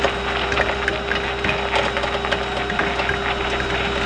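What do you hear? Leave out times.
Rollback tow truck's engine running steadily with a constant hum.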